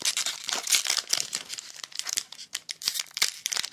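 Foil wrapper of a Pokémon trading card booster pack crinkling and crackling in irregular small snaps as fingers pick at it and tear it open.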